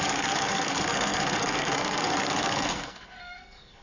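Electric 'Fashion Stitch' sewing machine running at speed, its needle stitching fabric in a fast, even clatter; it stops abruptly about three seconds in.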